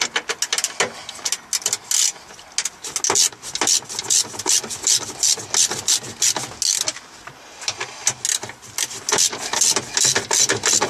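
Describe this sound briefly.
Socket ratchet wrench clicking in quick runs as it backs out the 10 mm bolts holding a Nissan 350Z's Bose subwoofer, with short pauses between runs.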